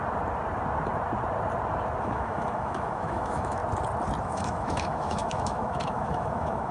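A horse's hoofbeats: a quick, irregular run of clicks in the middle, over a steady hiss.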